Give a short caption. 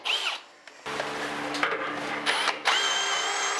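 AEG cordless drill running in bursts against a steel mounting bracket on an air compressor tank.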